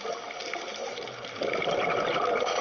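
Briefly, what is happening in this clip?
Underwater sound on a reef dive: a steady watery rush with many scattered sharp clicks.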